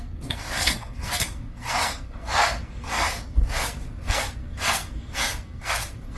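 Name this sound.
dog brush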